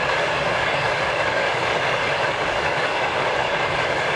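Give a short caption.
Wagons of a long mixed freight train (open wagons, tank cars, hoppers) rolling steadily past, with the continuous clatter of steel wheels on the rails.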